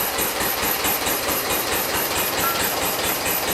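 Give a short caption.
Hanomag R16 tractor's diesel engine running steadily with an even rhythmic beat. Three sharp knocks cut through it.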